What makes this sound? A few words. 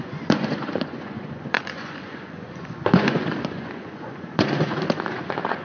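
fireworks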